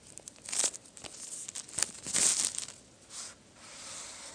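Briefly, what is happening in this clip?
Cardboard retail box being opened by hand: the board snapping and sliding, and the clear plastic wrap on the inner tray crinkling in a run of sharp crackles.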